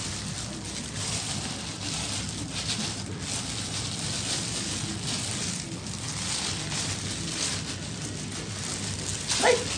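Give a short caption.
A steady faint hiss, with a few soft handling noises as plastic-gloved hands press boiled eggs into meat filling on a raw deboned chicken in a metal tray.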